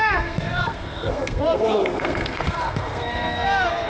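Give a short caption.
Players shouting calls to each other on a football pitch: short rising-and-falling yells from several voices.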